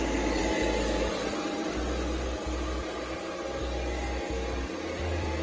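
Taigen 1/16 RC T-34/85 tank driving on a wooden floor: its electric drive motors and gearboxes whir steadily while the tracks run over the boards.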